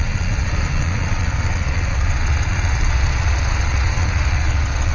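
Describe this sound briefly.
Dodge Challenger SRT Hellcat's supercharged 6.2-litre HEMI V8 idling with a steady, deep note.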